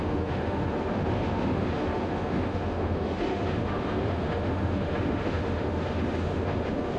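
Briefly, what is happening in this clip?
Freight train of an EMD GP40 diesel locomotive.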